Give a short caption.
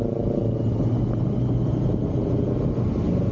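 Kawasaki Z900 SE's inline-four engine running under way on a ride, its pitch rising several times as it accelerates and dropping back between rises.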